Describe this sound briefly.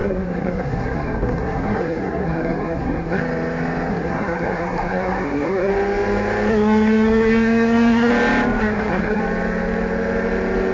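BMW E30 race car's engine, heard from inside the cockpit, pulling hard under racing load.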